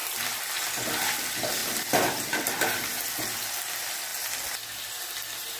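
Cubed potatoes sizzling steadily in hot oil in a nonstick pan. A slotted spatula stirs them, with a few short scraping strokes, the loudest about one and a half seconds in.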